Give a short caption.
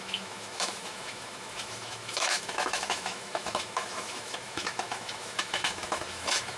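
Hands pressing, slapping and folding oiled dough on a wooden tabletop: scattered soft taps and pats.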